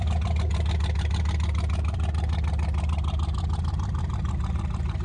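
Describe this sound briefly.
Old Chevrolet pickup's engine running with a loud, low exhaust rumble as the truck pulls slowly away across the grass.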